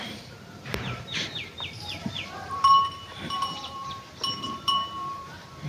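Livestock-yard animal sounds: short calls and chirps, with a run of quick falling chirps about one and a half seconds in and a sharp click just before them.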